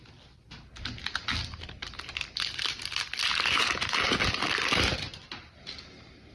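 Foil wrapper of a 2022 Panini Absolute football card pack crinkling and tearing as it is ripped open by hand. It is a rapid crackle that starts about half a second in, grows loudest in the second half, and stops about a second before the end.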